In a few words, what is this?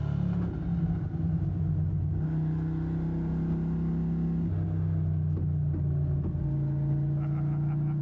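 truck engine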